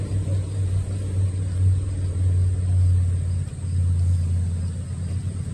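Pickup truck engine idling: a steady low rumble that swells and eases slightly.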